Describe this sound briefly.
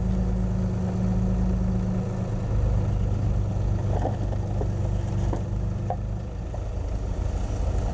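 Construction machinery diesel engine running steadily.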